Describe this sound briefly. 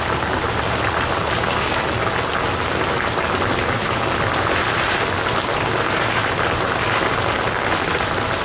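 Prawn curry simmering in a pan: a steady bubbling crackle.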